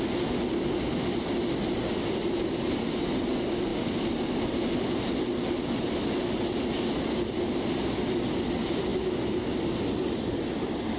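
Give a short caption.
BR 232 'Ludmiła' diesel locomotive drawing near with a freight train of tank wagons, getting louder.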